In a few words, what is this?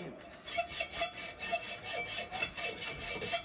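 hacksaw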